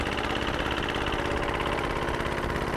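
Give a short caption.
Engine of a wooden river boat running steadily while the boat is under way.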